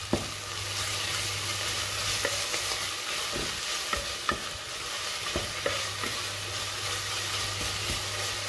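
Sliced red onions sizzling in vegetable oil in a stainless steel pot while a wooden spoon stirs them, knocking lightly against the pot now and then. A low steady hum runs underneath and drops out for a couple of seconds midway.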